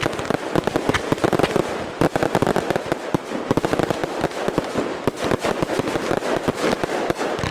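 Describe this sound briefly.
Fireworks display at full intensity: rapid launches and bursts overlap into a near-continuous crackle of reports.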